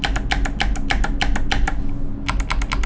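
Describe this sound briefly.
Fast, continuous typing on a Razer BlackWidow Tournament Edition mechanical keyboard fitted with Kailh Box Navy clicky switches, a dense stream of sharp key clicks.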